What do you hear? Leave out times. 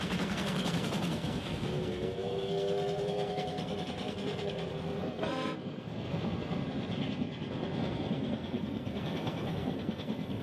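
Victorian Railways R-class steam locomotives hauling a passenger train at speed: a steady loud rush of running and rail noise.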